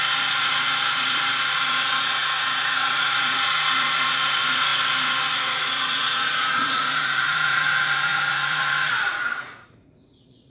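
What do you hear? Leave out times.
Small 12 V DC electric motor driving a heavy gear reducer, running with a steady high whine.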